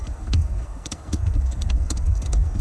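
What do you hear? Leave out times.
Hands working parts onto the top of a Holley electric fuel pump's motor housing: scattered small metallic clicks and rubbing.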